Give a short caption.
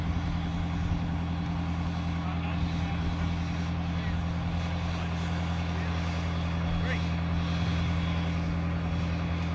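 Large military truck's engine idling steadily, a deep even drone.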